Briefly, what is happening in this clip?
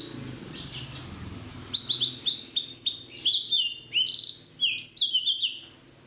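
A blacksang, a hybrid finch bred from a blackthroat and a sanger, singing in loud, high phrases of rapid trills and fast repeated down-slurred notes.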